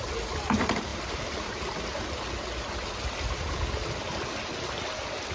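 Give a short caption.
Steady rush of running water from a street water feature.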